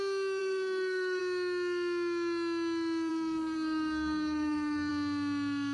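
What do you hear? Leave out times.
Federal Signal STH-10 outdoor warning siren sounding during an attack-signal test: a loud, steady siren tone that falls slowly and smoothly in pitch.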